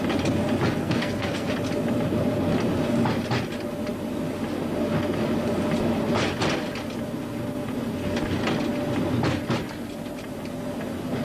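Train running along jointed track, its wheels clicking over the rail joints at irregular intervals, sometimes in quick pairs, over a steady running drone, heard from the front of the train.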